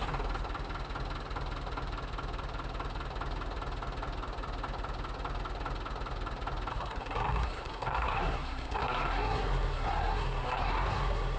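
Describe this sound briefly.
The 1952 David Brown 900 tractor's four-cylinder engine is idling steadily.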